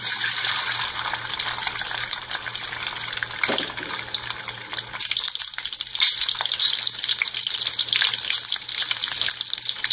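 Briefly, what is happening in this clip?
Peeled boiled eggs frying in hot oil in a small nonstick pan.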